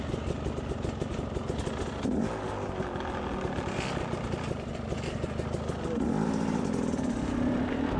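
Enduro dirt bike engine running on a rough trail, revving up in short surges about two seconds in and again for a couple of seconds from about five and a half seconds in.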